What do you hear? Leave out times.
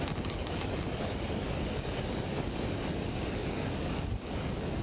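Loud, steady wind rush over the microphone of a motorcycle riding at speed, dipping briefly a few times.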